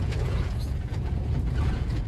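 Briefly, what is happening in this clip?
SUV driving over a rough dirt track, heard from inside the cabin: a steady low rumble of engine and tyres, with light rattles from the bumpy ground.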